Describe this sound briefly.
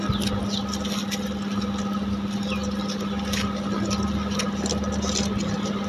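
Dried cow-dung cakes being handled and crumbled in a metal pot: dry scratching and crumbling rustles with a few light knocks.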